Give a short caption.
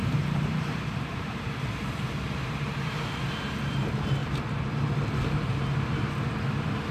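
Car engine and road noise heard inside the cabin of a moving car in traffic: a steady low rumble.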